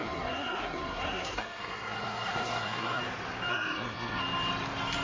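Backup alarm on heavy logging equipment beeping steadily, about two beeps a second, over the low steady running of the machines' engines.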